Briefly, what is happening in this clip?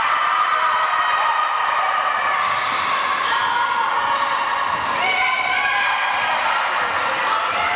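A basketball bouncing on a gym floor during play, with players' and spectators' voices calling out and echoing in a large sports hall.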